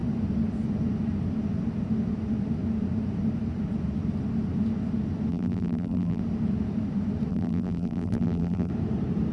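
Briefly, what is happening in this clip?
Steady low roar of a jet airliner in cruise flight, heard inside the cabin: engine and airflow noise, unchanging throughout.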